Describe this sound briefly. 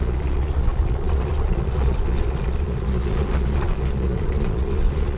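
Bicycle rolling along a paved footpath, heard from a handlebar-mounted camera: a steady low rumble of tyres and wind, with scattered knocks and rattles as the bike goes over bumps in the path.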